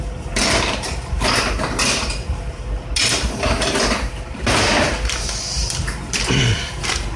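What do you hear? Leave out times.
Irregular knocks and clatters of kitchen utensils being handled while a spatula is fetched, over a steady low hum.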